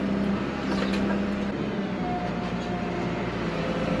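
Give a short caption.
JCB Fastrac 3220 tractor running steadily under load while pulling a harrow across ploughed ground, heard from inside the cab: an even engine drone with a strong low hum.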